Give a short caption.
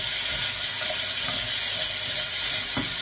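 Diced root vegetables sizzling in a stainless steel sauté pan as they are stirred with a spatula: a steady hiss.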